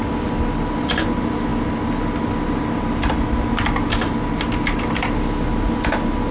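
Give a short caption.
Typing on a computer keyboard.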